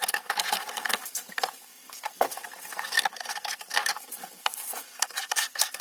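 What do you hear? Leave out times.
Bursts of rapid scraping, clicking and clinking as a brass shower drain flange, its gaskets and metal tools are handled and worked, with short quieter pauses between bursts.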